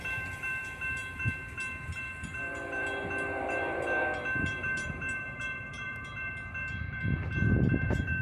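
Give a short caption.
Railroad crossing bell ringing steadily while an approaching BNSF freight locomotive sounds its air horn in the grade-crossing pattern: long, long, short, long.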